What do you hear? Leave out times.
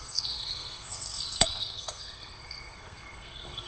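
Small birds chirping and whistling, scattered short calls throughout.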